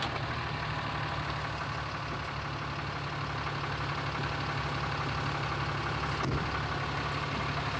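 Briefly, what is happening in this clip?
Pickup truck engine idling steadily while the truck backs a boat trailer down a launch ramp.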